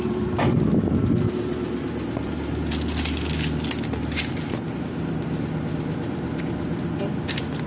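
A steady low mechanical hum with a few crackles and rustles from the phone being handled.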